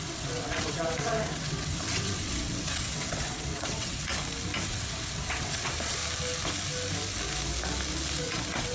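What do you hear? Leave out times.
Flaked tuna frying in hot oil in a frying pan.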